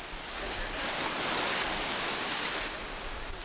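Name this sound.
surf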